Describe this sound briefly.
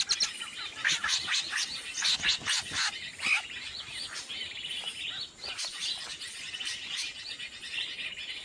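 Bird-lure (pikat) recording of drongos calling noisily: dense, overlapping chirps and sharp notes that go on without a break.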